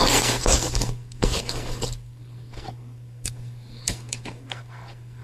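A few sharp clicks and knocks with about a second of rustling at the start, then scattered faint ticks. These come from test-firing a homemade capacitor-driven electromagnet coil that flings a small screwdriver.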